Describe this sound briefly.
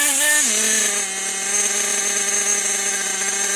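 Nitro RC buggy's small two-stroke glow-fuel engine revving up and down over and over as it is driven.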